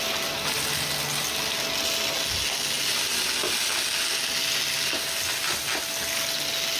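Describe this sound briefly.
Vacuum cleaner running over carpet scattered with crunchy debris, a dense crackle as the bits are sucked up over a steady motor tone.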